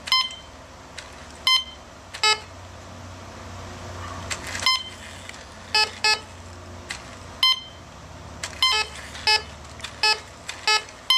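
Teknetics Alpha metal detector giving about a dozen short, irregularly spaced beeps. The high-pitched beeps are coin signals; the lower-pitched ones are false signals from the concrete or from interference by the R/C controller.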